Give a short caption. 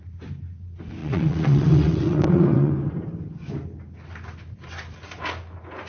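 Large-format heat press opening.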